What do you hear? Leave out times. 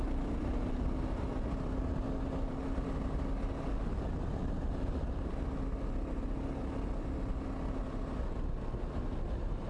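Loud, steady wind and road rush picked up by a microphone inside a motorcycle helmet while riding, with the motorcycle's engine running steadily underneath.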